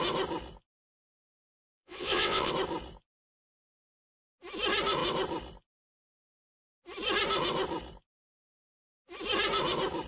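Horse neighing: five whinnies, each about a second long, evenly spaced with silence between them.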